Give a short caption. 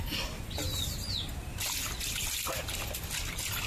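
Small river fish being washed by hand in shallow water on a wet concrete slab: scattered splashes and wet sloshing.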